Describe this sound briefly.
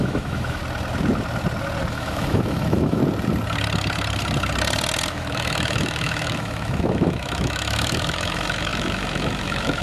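Fiat 850 4x4 tractor's diesel engine running steadily under load, mixed with the engines of other vintage tractors.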